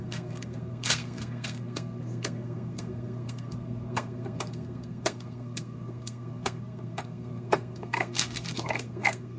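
Metal dab tool scraping and tapping as resin is collected off parchment paper: irregular sharp clicks and scrapes, a little busier near the end, over a steady low hum.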